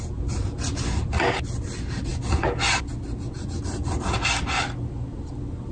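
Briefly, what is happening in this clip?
Kitchen handling sounds.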